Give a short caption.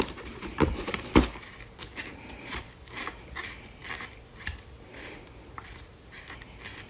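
Pressure washer extension wand and gun fittings being handled and joined by hand: scattered light clicks and knocks of the parts.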